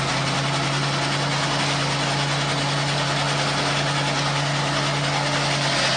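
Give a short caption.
Forage chopper (chaff cutter) driven by a small petrol engine running steadily at speed while fodder is fed in and chopped, its pitch dipping briefly a couple of times.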